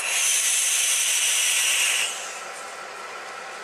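A draw on a dual-18650 mechanical box mod fired into a 0.12-ohm build: the atomizer coil sizzles and air hisses through it steadily for about two seconds, then stops.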